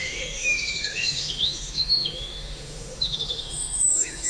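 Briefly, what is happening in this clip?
A chorus of many birds calling at once: overlapping high chirps, quick rattling trills and short falling whistles, busier in spells, with no break.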